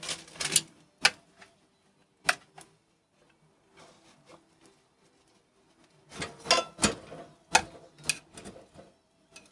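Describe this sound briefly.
Metal tongs and cookware clicking, knocking and clattering as food is handled in the oven: scattered sharp clicks in two busy spells.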